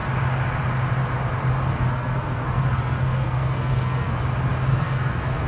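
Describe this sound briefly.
Twin CFM56 jet engines of an Airbus A319-112 airliner on final approach, a steady drone of broad rushing noise over a strong low hum.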